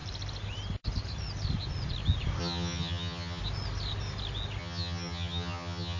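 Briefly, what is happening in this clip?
Many small birds chirping and twittering over the steady low hum of a New Holland TM165 tractor's engine working across the field with a seed drill.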